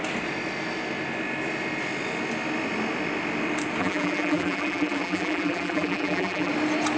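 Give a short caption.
Steady mechanical hum of commercial kitchen ventilation.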